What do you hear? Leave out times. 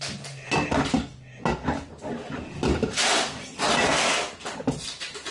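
Dishes and cutlery clattering in several short bursts as they are handled.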